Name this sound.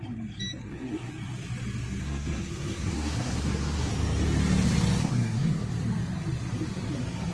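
vehicle engine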